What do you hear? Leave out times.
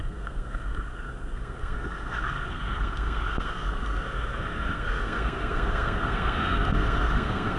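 Skis sliding and scraping over the packed snow of a piste during a downhill run.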